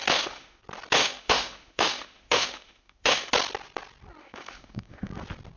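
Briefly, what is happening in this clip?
Handgun fired in rapid strings of two to six shots, with short pauses between strings, about two dozen shots in all.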